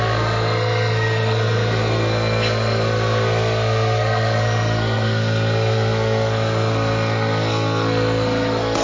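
A steady machine hum with a low pitch and a stack of even overtones, unchanging throughout, with one faint click about two and a half seconds in.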